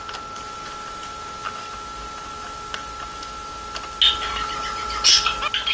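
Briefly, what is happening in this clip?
Pet cockatiels and a lovebird calling.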